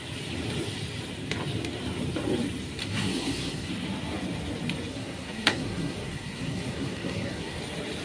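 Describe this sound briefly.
Cauliflower and mushroom stir-fry with a little liquid sizzling in a pan, stirred with a spatula that clicks and scrapes against the pan a number of times.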